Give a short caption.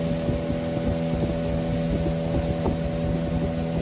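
A small boat's engine running at a steady speed, one constant drone with no change in pitch, over the rush of water along the hull and wind rumble on the microphone.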